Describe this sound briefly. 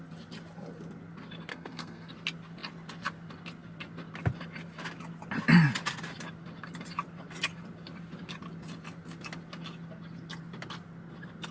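Someone eating buffalo chicken wings: scattered clicks and mouth sounds of chewing.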